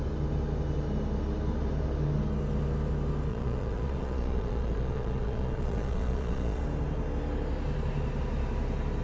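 Grapple truck's engine running steadily under hydraulic load as the knuckle boom lifts and swings a heavy uprooted oak stump.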